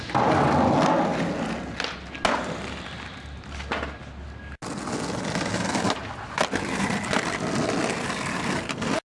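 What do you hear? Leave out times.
Skateboard wheels rolling over concrete and asphalt, broken by many sharp clacks from the board hitting the ground. The sound changes abruptly a few times where one clip cuts to the next.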